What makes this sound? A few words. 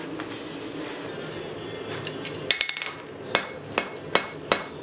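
hammer and anvil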